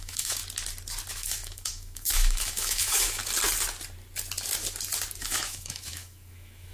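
Plastic-foil wrapper of a basketball card pack crinkling and tearing as it is ripped open by hand, with the loudest rip about two seconds in and quieter rustling of the cards being pulled out near the end.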